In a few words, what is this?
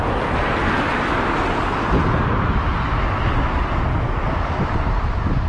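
wind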